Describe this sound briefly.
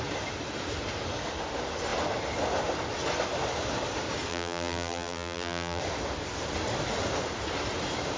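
Double-stack intermodal freight cars rolling across a girder bridge overhead: a steady rumble of steel wheels on rail with scattered wheel clacks.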